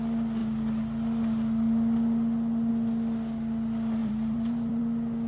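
Trailer-mounted leaf vacuum running steadily at constant speed, its engine and fan making an unbroken drone with a strong steady hum.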